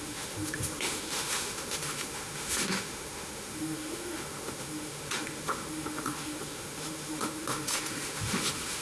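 Scissors snipping a white paper support strip: faint, a few short sharp snips spaced through, the loudest about seven and a half seconds in.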